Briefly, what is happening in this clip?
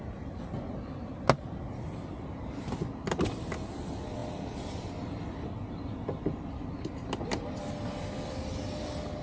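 Scattered clicks and knocks of someone shifting about and handling the seats and trim in the back of a parked Peugeot 408, over a steady low hum.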